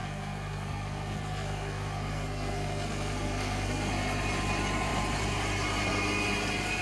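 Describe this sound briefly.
Tractor engine running steadily while it pulls an Enorossi CR850 wheel rake through cut hay, growing louder as it approaches.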